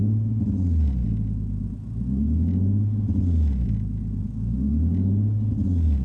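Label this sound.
car exhaust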